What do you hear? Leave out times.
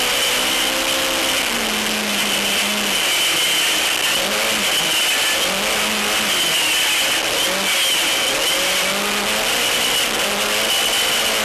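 Race car engine heard from inside the cockpit, revving up and down again and again through gear changes and corners. A steady high-pitched whine runs alongside it.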